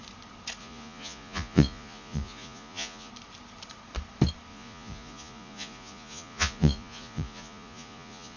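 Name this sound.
clicks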